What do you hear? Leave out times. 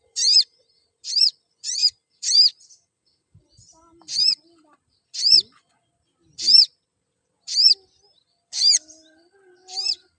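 Male olive-backed sunbird (sogok ontong) calling.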